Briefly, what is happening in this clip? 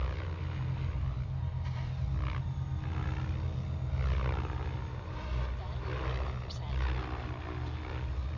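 Electric RC helicopter (SAB Kraken 580 on 6S) in flight: a steady low drone from the main rotor, with the whir of blades and motor rising and falling in pitch again and again as it manoeuvres and passes by, running at its lowered head speed.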